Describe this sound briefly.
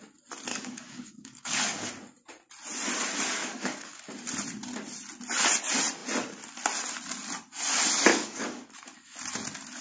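Dry, gritty dirt being grabbed and crumbled by hand: a crisp, crunchy rustle of grains rubbing and falling, coming in uneven surges as each handful is squeezed and dropped.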